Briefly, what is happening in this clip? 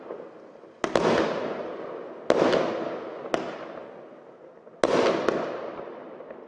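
A 42-shot brocade crown firework cake firing shot after shot.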